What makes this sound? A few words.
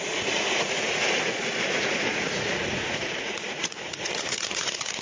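firework fountain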